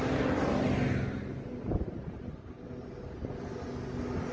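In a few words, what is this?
tractor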